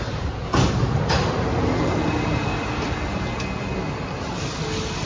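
Doors of a CT251 metro train and the station's platform screen doors sliding open, starting with a sudden clatter about half a second in, over the steady noise of the stopped train and the underground platform.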